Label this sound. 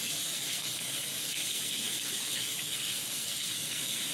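water tap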